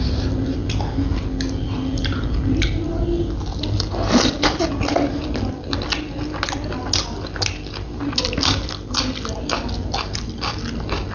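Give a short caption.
Close-miked wet chewing and biting of spicy mutton boti curry with soaked roti.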